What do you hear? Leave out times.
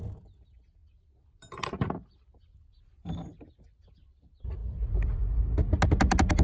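Metal punch being tapped against the brass screws of an old wooden saw handle to drive them out, heard as bursts of rapid metal-on-metal taps.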